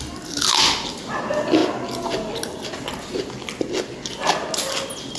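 Biting into a whole raw red onion: one loud crunch about half a second in, then chewing with smaller crunches.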